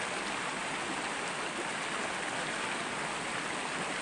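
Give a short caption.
Shallow rocky stream rushing over stones in small rapids: a steady, even water rush.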